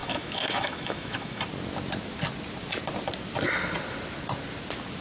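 Small clicks and taps of plastic Lego pieces being handled: a louder cluster about half a second in, then scattered single clicks.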